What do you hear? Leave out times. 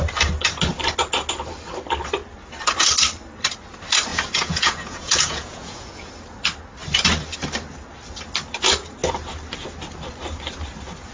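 Irregular clicks, taps and rustling from gloved hands bending corrugated metal flexible water-heater hoses and handling their brass fittings.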